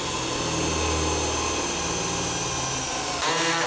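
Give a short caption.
Cordless drill with a standard twist bit boring bolt holes through a plywood top and the steel rack beam under it. It runs in several bursts with short pauses.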